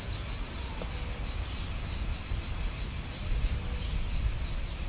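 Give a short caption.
Outdoor ambience at a shallow stream: a steady high-pitched insect drone over a low rumble and soft water flow, with a couple of faint bird chirps.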